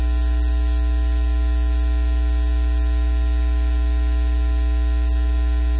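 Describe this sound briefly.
Steady low electrical mains hum with several fainter steady tones above it, unchanging and with nothing else heard over it.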